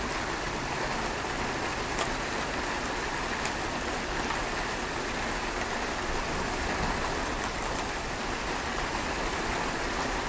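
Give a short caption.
Steady rain falling, an even continuous patter with a few sharper drop ticks here and there.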